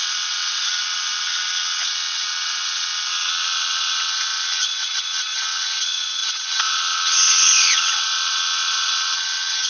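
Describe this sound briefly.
Milling machine spindle running a twist drill through a metal plate, cutting holes.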